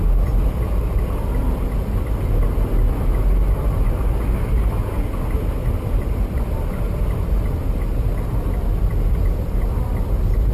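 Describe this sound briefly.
Steady low rumble of a car idling while stopped in traffic, heard from inside the cabin through a dashcam's microphone.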